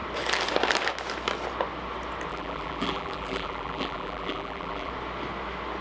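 Crinkling and rustling of a plastic snack bag as a hand reaches in and pulls out a piece, dense for about a second and a half, then a few scattered softer crackles.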